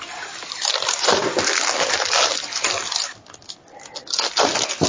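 Plastic packaging crinkling and crackling as it is handled, with a short lull about three seconds in.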